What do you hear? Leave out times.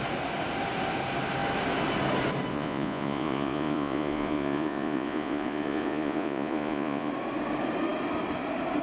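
Alstom Citadis trams moving through an underground station: one pulling away and another running in from the tunnel. The traction motors whine, gliding up and down in pitch over steady wheel rumble and some wheel squeal, echoing in the tunnel.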